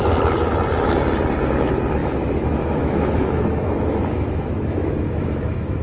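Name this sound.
engine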